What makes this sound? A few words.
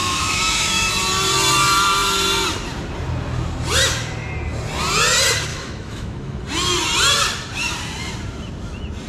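drone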